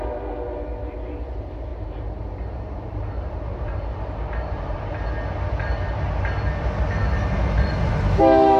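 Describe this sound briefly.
Freight train's multi-tone horn sounds four blasts.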